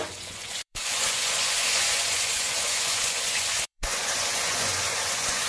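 Ground spice paste and chopped tomato sizzling steadily in hot oil in a wok. The sound cuts out completely twice, very briefly, about a second in and about four seconds in.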